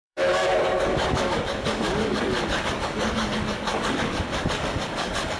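Coal-fired narrow-gauge steam train running, heard from an open passenger car: a steady clatter of wheels over the rails. It starts abruptly about half a second in.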